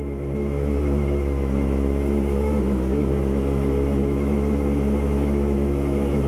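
Sport motorcycle engine running steadily as the bike is ridden slowly, holding one even, unchanging note.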